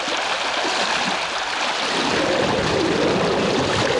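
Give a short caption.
Wading across a wide, shallow river on foot: the stream rushes steadily while the legs slosh and splash through the water.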